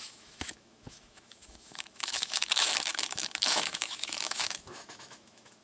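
A foil trading-card pack wrapper of 2016 Goodwin Champions is torn open and crinkled by gloved hands, in loud crackling bursts for about two and a half seconds in the middle. A few light clicks of cards being handled come before it.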